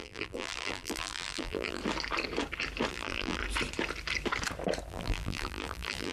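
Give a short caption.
Close-up chewing and crunching of fried battered chicken feet.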